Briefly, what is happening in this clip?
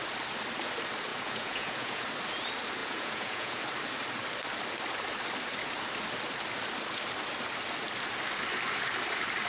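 Steady rushing of a forest stream.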